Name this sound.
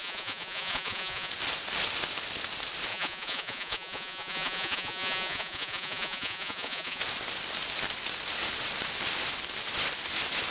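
hiss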